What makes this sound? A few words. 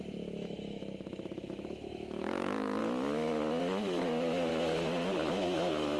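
dirt bike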